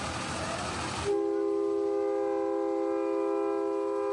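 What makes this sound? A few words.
train horn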